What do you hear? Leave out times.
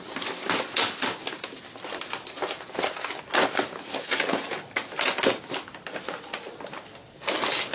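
Large glossy printed paper sheet being folded up by hand: irregular rustling and crinkling of the paper as it is creased and handled.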